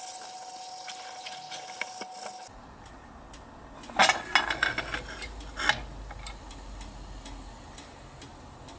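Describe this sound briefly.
Cast iron kettle scrubbed with steel wool under a running tap, a long stretch of rasping and splashing. Later come a few loud clanks of cast iron, as the kettle's heavy lid and body knock together.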